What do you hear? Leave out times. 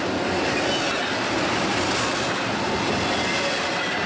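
Double-stack intermodal freight train's well cars rolling past close by: a steady rumble and rattle of steel wheels on rail, swelling slightly as each truck passes, with faint wavering wheel squeal.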